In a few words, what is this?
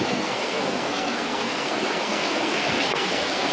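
background noise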